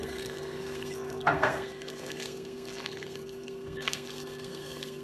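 Spatula folding dressed bowtie pasta salad in a stainless steel bowl: soft wet squelching and stirring, with a louder squish about one and a half seconds in. A steady faint hum runs underneath.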